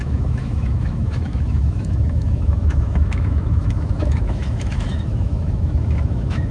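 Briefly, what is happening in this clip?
Steady low road and engine rumble heard inside a moving car's cabin, with faint scattered ticks.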